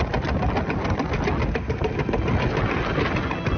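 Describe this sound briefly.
Ride-on cart rolling fast over a concrete sidewalk while being pulled by a dog: a steady rumble from the wheels with a dense run of quick rattling clicks.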